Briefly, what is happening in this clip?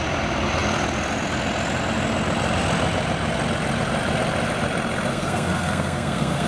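Class 37 diesel locomotives hauling a test train past at speed.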